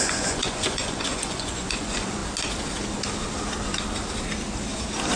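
Light, irregular clicks and taps of small steel parts being handled and fitted together by hand: a bolt, a nut and the hinge of a belt grinder's tracking arm.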